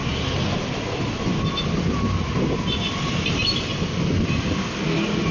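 Motorcycle ride in city traffic: a steady low rumble of the motorcycle's engine and wind buffeting the microphone, with a few faint clicks near the middle.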